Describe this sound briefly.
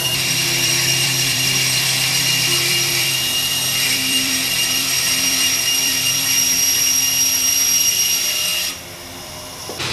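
Bandsaw running steadily as its blade cuts through oak boards.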